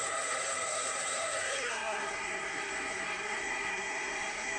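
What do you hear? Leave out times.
A radio-controlled model plane's motor and propeller, heard from a camera fixed to its tail: a steady high whine.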